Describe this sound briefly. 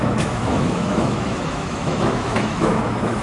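Semi-automatic PET bottle blow-moulding machine running: a steady low hum under a rushing noise.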